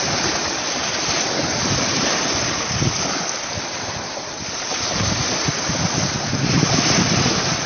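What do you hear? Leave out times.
Small ocean waves breaking and washing up a sandy shore.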